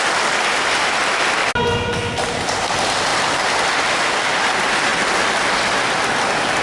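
Crowd applauding: dense, steady clapping that drops out for an instant about one and a half seconds in and then carries on.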